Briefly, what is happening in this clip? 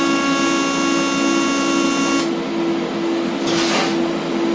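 TIG welding arc on stainless steel sheet, buzzing steadily with a high hiss.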